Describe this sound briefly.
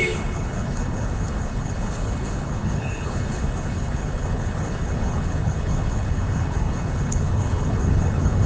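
An insect chirping steadily in high, even, rapid pulses.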